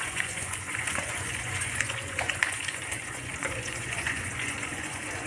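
Hot oil sizzling steadily in a small pan as freshly added chopped green onion, green garlic and green chillies fry for a tadka (tempering), with many small crackles through the hiss.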